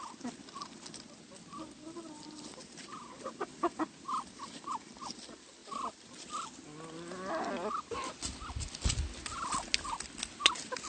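Muscovy duck giving short, soft calls over and over, with a longer sweeping call about two-thirds of the way through. A few sharp clicks are mixed in.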